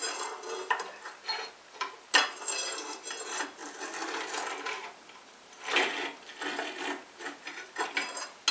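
A long metal oven tool scraping over the ash-covered brick floor of a wood-fired bake oven, with irregular clinks and scrapes as earthenware bread pans on trivets are pushed toward the back and settled by hand.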